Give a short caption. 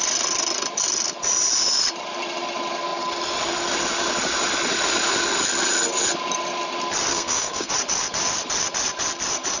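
Turning gouge cutting into a log spinning on a wood lathe: a continuous scraping hiss of shavings being peeled off, broken by many short gaps as the tool lifts off the wood.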